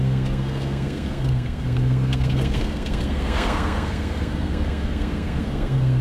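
Land Rover engine running as it drives along, a low steady drone heard from the cab. An oncoming car passes with a brief swell of tyre and engine noise about three and a half seconds in.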